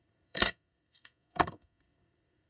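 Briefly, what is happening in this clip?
Craft materials being handled on a work table: a few short, separate clicks and rustles.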